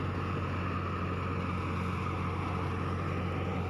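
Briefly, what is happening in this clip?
Wheat thresher running steadily under power from a New Holland Dabung 85 tractor, with the tractor engine's steady drone and the thresher's drum and blower whirring.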